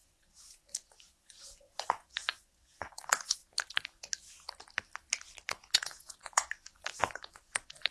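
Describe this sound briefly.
Slick, lubricated hands massaging a mannequin head's face, making a stream of irregular wet, sticky clicks and squelches as the palms and fingers press, slide and lift off.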